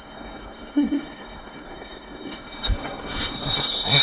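Steady high-pitched drone of a tropical insect chorus. About two and a half seconds in, a run of knocks and bumps starts over it, with a few short high squeaks near the end.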